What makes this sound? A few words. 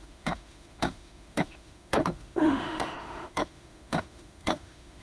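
hammer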